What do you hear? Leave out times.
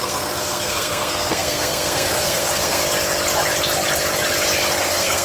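Water running and trickling in a fish tank, with a steady hum beneath it and small drip-like ticks.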